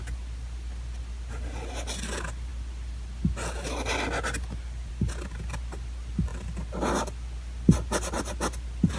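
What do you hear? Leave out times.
Black Sharpie permanent marker drawing and colouring in a heart on a plastic bin lid.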